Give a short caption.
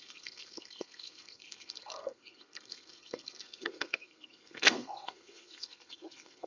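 Domestic chickens clucking in short scattered calls.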